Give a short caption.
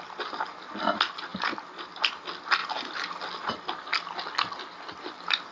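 Close-miked chewing and wet lip-smacking of a person eating rice and beef tripe by hand, an irregular run of small clicks and smacks.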